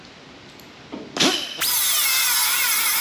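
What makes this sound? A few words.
power tool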